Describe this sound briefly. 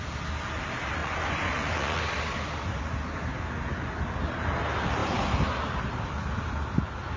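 Road traffic: about four vehicles pass one after another, each swelling and fading, over a low rumble of wind on the microphone.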